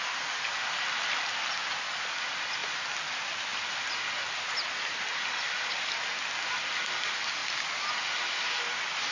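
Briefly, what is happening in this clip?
Steady hiss of water, with faint scattered ticks and patters through it.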